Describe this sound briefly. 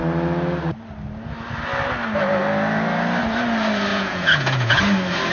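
Rally cars at speed on a special stage, engines revving up and dropping off again and again through gear changes, with tyres squealing.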